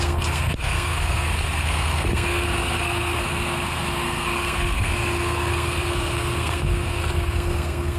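A steady low mechanical rumble with a faint steady hum over it, like an engine running, and one sharp crack about half a second in.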